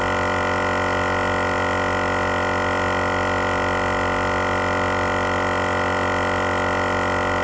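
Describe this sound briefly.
GSPSCN dual-cylinder 12V portable air compressor running steadily under load, pumping a truck tire up through about 30 psi. It is a constant drone that holds its pitch throughout.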